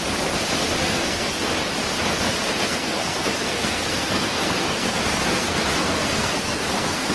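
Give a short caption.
Steady roar of white water from the Salto de Eyipantla waterfall and the rapids below it, an even rushing noise that holds at one level throughout.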